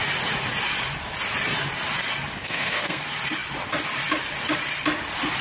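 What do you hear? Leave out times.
Large log band saw mill running.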